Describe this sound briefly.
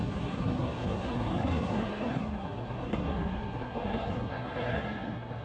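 A train running past on the rails, its wheels clattering with a steady tone over the top.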